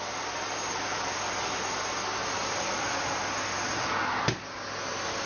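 Vacuum cleaner running steadily as its floor nozzle is worked over a wooden floor. About four and a half seconds in there is a single sharp knock, after which the sound briefly drops and builds back up.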